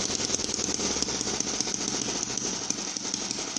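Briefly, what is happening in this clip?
Miniature 12 cc four-cylinder OHV gasoline engine, a Holt 75 replica, running steadily while firing on only one of its four cylinders.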